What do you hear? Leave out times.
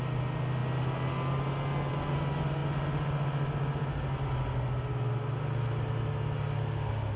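Snowmobile engine running steadily at cruising speed.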